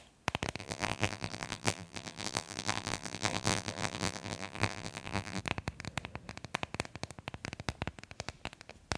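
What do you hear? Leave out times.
Fingernails tapping and scratching fast on a hard plastic phone case held right at the microphone: a dense, unbroken run of crisp clicks and scrapes.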